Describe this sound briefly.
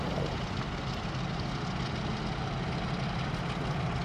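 Pair of Class 50 diesel-electric locomotives with English Electric 16-cylinder engines working hard up a gradient.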